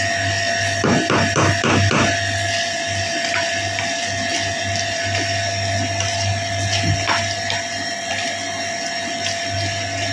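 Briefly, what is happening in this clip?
A wooden spatula stirring chicken in a nonstick frying pan.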